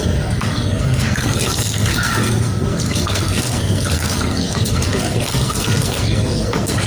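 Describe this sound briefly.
A metal tray washed by hand over a bucket: water splashing, trickling and dripping, with scattered light clicks and clinks of the metal.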